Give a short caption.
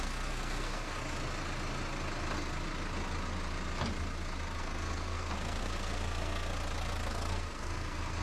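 Feed mixer wagon running under tractor PTO drive with a steady hum.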